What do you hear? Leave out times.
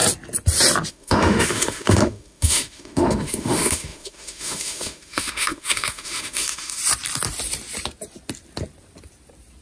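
Paper and cardstock cutouts handled on a table: scattered taps, scrapes and rustles.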